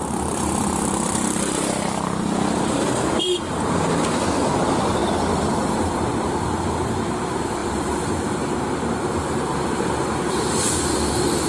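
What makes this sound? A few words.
truck engine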